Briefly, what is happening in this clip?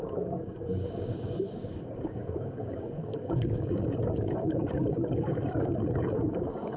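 Scuba breathing heard underwater.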